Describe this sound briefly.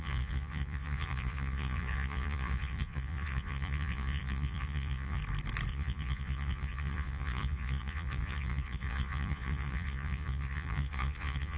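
An ATV engine running steadily while the quad rides along a rough dirt trail, heard close up from a camera mounted on the machine, with a strong low rumble throughout.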